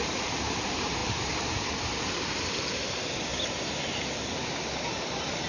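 Steady rush of water spraying and splashing from the fountains of a waterpark splash-pad play structure.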